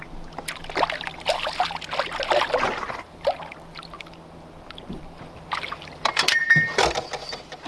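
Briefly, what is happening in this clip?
A hooked crappie splashing and thrashing at the water's surface beside a small fishing boat as it is reeled in and lifted to the side.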